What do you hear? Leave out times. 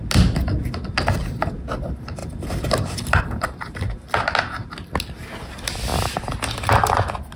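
Scattered small clicks, scrapes and crinkles of fingers working a laptop's speaker wires and plastic parts loose from the chassis.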